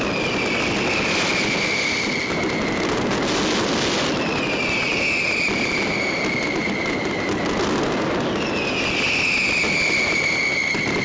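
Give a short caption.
Fireworks display going off in a dense, continuous barrage.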